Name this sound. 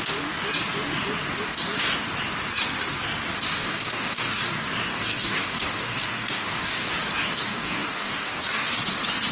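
forest ambience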